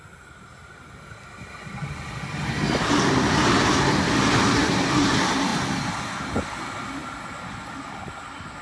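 NSW TrainLink Xplorer diesel multiple unit passing through the station without stopping. It builds up over a couple of seconds, is loudest for a few seconds, then fades away steadily as it departs.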